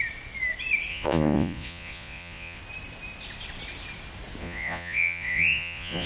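A single loud thump about a second in as toys are handled and put down, with a softer knock near the end. Birds chirp faintly in the background.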